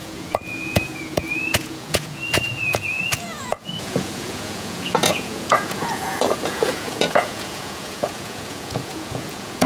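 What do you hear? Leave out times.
Wooden pestle pounding a fresh spice paste of lemongrass, galangal and turmeric in a mortar.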